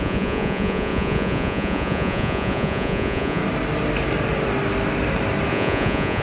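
Steady hum and hiss of a large store's indoor background noise, with a faint steady tone running through it.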